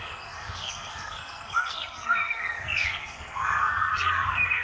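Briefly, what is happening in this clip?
Morning bird chorus: many birds chirping, trilling and calling over one another without pause, with a few louder calls standing out now and then.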